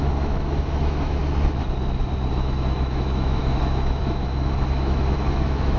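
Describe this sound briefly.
BMW R1200RT's flat-twin boxer engine pulling steadily as the motorcycle picks up speed, with wind rushing over the bike-mounted camera.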